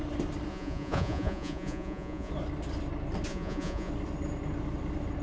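Interior of a moving city bus: steady low rumble with a constant hum, and a couple of sharp rattling knocks about half a second in.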